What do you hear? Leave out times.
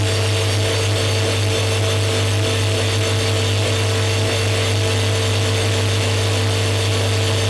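Front-loading washing machine running with its drum tumbling the laundry: a loud, steady low motor hum with a few steady higher tones.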